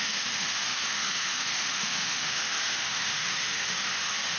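Model passenger train rolling along the layout's track: a steady, even running hiss of the wheels on the rails.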